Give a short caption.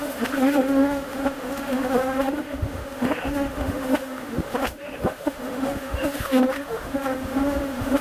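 A large, agitated colony of Africanized honey bees buzzing loudly around their exposed comb, a dense, wavering drone with the pitch sliding up and down now and then as bees fly close past. The bees are stirred up by having their nest torn open.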